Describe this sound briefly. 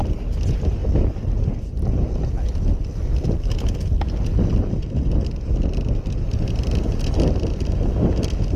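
Wind buffeting the microphone of a camera riding on a mountain bike, over the crunch of tyres on a dry dirt trail and frequent short knocks and rattles as the Yeti SB6 bike runs over bumps.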